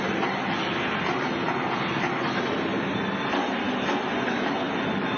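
Steady, loud mechanical noise of heavy workshop machinery, with a few faint light knocks.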